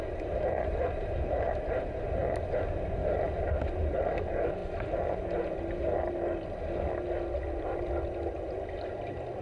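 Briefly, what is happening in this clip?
Muffled underwater swimming-pool noise picked up by a submerged camera: a steady low rumble of water.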